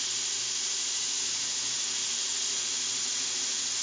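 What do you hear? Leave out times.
Knife-making belt grinder running steadily with no blade on the belt, giving a constant mechanical hum.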